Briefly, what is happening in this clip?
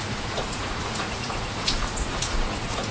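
Steady rain falling, with scattered single drops striking close by and the rain growing louder in several spells.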